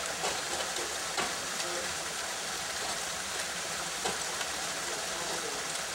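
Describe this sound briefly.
Ice axe and crampon strikes on waterfall ice: about a dozen sharp, irregular knocks.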